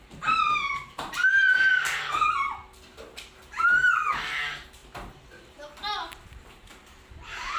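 Children squealing and shrieking at play: high-pitched voiced calls, the longest about a second and one and a half seconds in and again about three and a half seconds in, with shorter calls between.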